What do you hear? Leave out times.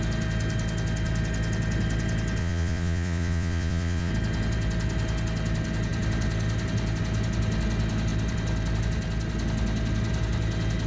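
Bell UH-1 Huey helicopter in cruise flight, heard from inside the cabin with the side door open: a loud, steady drone of the rotor and turbine engine with a high steady whine over it.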